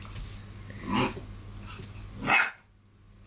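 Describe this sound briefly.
English springer spaniel puppy barking at its own reflection in a mirror.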